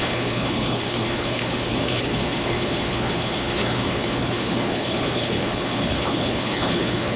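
Steady mechanical hum and hiss of a fan running, with a couple of faint light ticks.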